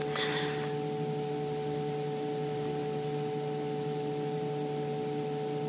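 A steady electrical hum with several overtones, the recording's background hum, with one faint click just after the start.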